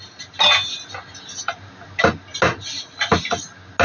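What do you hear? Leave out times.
Meat tenderizer mallet knocking on crab claws against a wooden cutting board to crack the shells: many sharp taps coming irregularly, some in quick runs.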